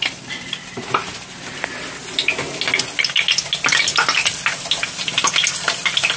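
Hot oil crackling and popping in a frying pan as egg rolls are laid into it. There are a few scattered clicks at first, and the crackling grows dense and irregular from about two seconds in.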